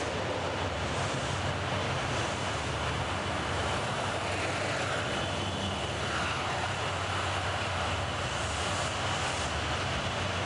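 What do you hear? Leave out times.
The Seven Stars in Kyushu cruise train moving past along the platform, its DF200-7000 diesel-electric locomotive's engine running with a steady low drone over the rumble of wheels on rails.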